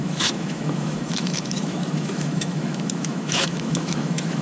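Scissors snipping through spring onion stalks: two crisp cuts, one about half a second in and one about three and a half seconds in, with lighter clicks of the blades in between.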